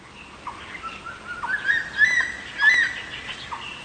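Birds chirping: short, curved calls repeated every half second or so over a soft background hiss. The sound fades in from silence and is loudest about two to three seconds in.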